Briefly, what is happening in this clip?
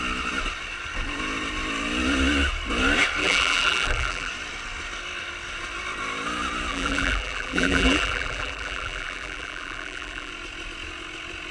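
1995 Honda CR250R's two-stroke single-cylinder engine, breathing through a full Pro Circuit exhaust, revving up and down as the bike is ridden over rough ground.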